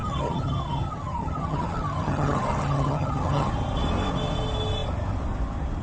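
A siren sounding in quick falling sweeps, about two a second, which stops a little past halfway. Under it runs a steady low rumble of motorcycle engine and wind on the rider's microphone in slow traffic.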